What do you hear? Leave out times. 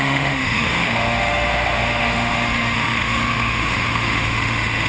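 KTM Super Duke's V-twin engine on the track, heard from a camera mounted on the bike, its pitch rising and falling as it accelerates and slows through the corners.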